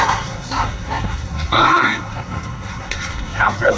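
People calling out and chattering around a baseball field, with one loud drawn-out call about two seconds in and a single sharp click a little after three seconds.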